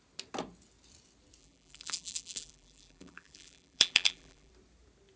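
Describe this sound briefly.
Hands handling plastic slime containers and slime: scattered clicks and taps of plastic, with a few short crackling rattles as toppings such as sprinkles and beads go in.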